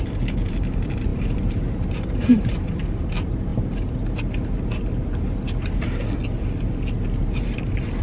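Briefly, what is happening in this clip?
Close-up mouth sounds of someone chewing a cheeseburger and a chili pepper, small wet clicks and smacks, over a steady low hum inside a car.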